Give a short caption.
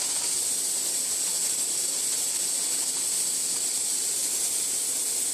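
A steady machine noise: a strong high hiss over a faint low hum, as of a colour sorting machine running.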